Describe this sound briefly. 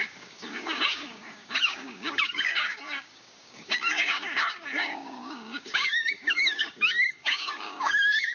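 Puppies play-fighting.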